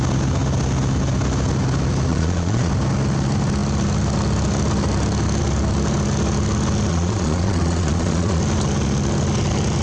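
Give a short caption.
Piper Warrior II's four-cylinder Lycoming engine and propeller running steadily, heard inside the cockpit with wind noise.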